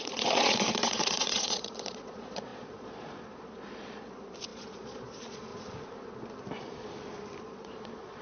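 Honeybees humming faintly and steadily around an open hive. About half a second in there is a brief, louder rustle as a plastic-wrapped block of fondant is handled.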